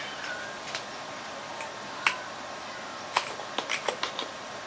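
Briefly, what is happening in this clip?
Computer keyboard keys pressed in irregular clicks, some single and some in quick clusters, over a faint steady hum.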